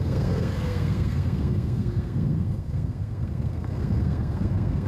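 Volkswagen Polo's engine revving gently as the driver eases the clutch to drive the car out of deep snow. The revs rise and fall in the first second or so, under strong wind noise on the microphone.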